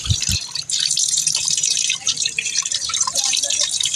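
Water running from an outdoor tap and splashing onto wet ground, an irregular patter of drips and splashes.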